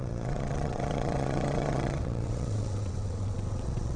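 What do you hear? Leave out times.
Royal Enfield Classic 350's 349 cc single-cylinder engine pulling uphill under load.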